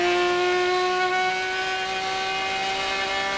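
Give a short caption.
Ford Capri RS 3100 racing car's naturally aspirated Ford-Cosworth GAA V6, heard from inside the cockpit. The engine note falls as the car slows, with a few quick rev blips on the downshifts.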